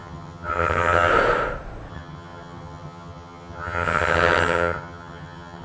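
A woman's breath: two long, audible exhales about three seconds apart, each lasting about a second, breathed out with the effort of tricep presses against heavy spring resistance.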